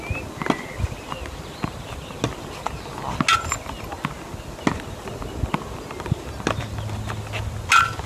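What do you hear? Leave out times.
Tennis balls struck by a racket and bouncing on a hard court.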